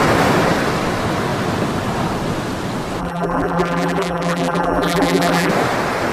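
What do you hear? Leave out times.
Concrete Genie floor grinder running.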